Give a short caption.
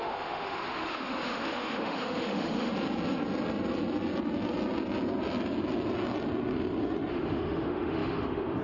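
Belgian Air Force F-16 fighter jet flying past.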